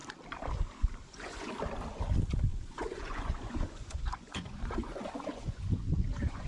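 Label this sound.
kayak paddle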